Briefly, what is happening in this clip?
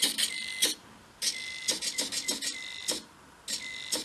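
Morse code sent by a servo-driven homemade key: a high CW tone from the single-sideband receiver beeps on and off in dots and dashes over receiver hiss, mixed with the quick clicking of the hobby servo pressing the key. The same keyed message repeats in four groups with short pauses between them.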